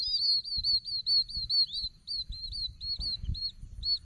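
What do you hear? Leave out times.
A breeding chorus of oak toads: many high, chick-like peeps repeated rapidly and overlapping.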